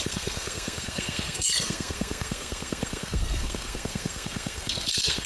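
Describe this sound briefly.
Short metallic clinks and rattles as a dirt bike's brake pedal and its mounting hardware are handled and fitted by hand.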